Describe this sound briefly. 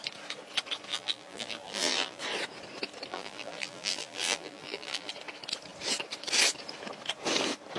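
Close-miked chewing and mouth sounds of someone eating a soft steamed bun (baozi): wet smacks and clicks at irregular intervals.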